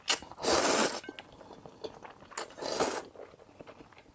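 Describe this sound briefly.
A person slurping ramen noodles close to a clip-on microphone.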